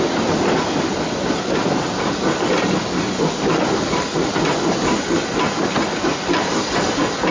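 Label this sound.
steam locomotive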